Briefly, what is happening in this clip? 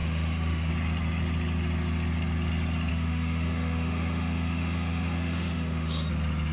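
Heavy diesel engines of construction machines working.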